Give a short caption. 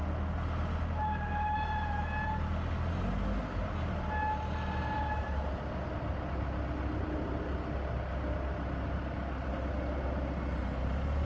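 Lull 944E-42 telehandler's diesel engine running steadily as the machine drives and turns on gravel.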